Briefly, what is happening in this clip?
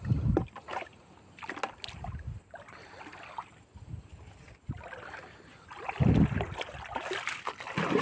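Water splashing and sloshing in irregular bursts as a person wades through a shallow river and sweeps a hand net through it, with a few dull low thuds.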